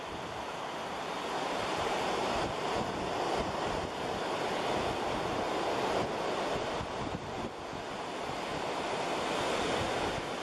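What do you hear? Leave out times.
Surf washing onto a sandy beach, a steady rushing noise, with wind rumbling on the microphone.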